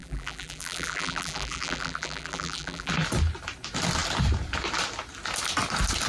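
Close-up chewing of a bite of blondie brownie with frosted animal cookies baked in: a run of quick crunchy clicks and mouth smacks.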